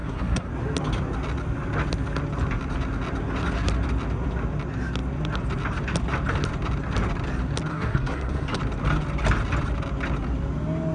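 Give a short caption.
Hydraulic excavator's diesel engine running steadily under work as the boom, bucket and cab move, with a steady whine above the drone and scattered clanks and knocks from the machine.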